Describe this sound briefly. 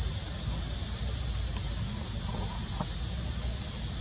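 Steady, shrill insect chorus.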